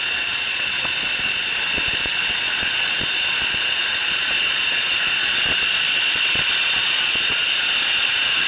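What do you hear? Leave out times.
Makita XAG12 36-volt 7-inch cordless angle grinder with a segmented diamond blade cutting into concrete block: a loud, steady grinding whine.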